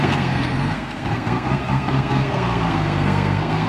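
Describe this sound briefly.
Ten-wheel dump truck's diesel engine revving up and down repeatedly as the truck tips its bed and strains in mud, with a few short sharp noises along the way.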